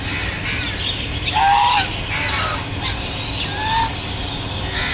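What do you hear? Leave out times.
A flock of domestic geese honking.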